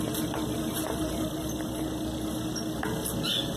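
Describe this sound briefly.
Hands firming potting soil around a succulent in a small terracotta pot: light handling noises with a few sharp taps.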